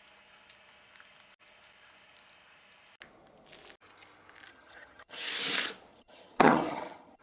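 Soft kitchen handling sounds, then two loud bursts of noise about five and a half and six and a half seconds in, as mascarpone cream is squeezed out of a piping bag onto the dish.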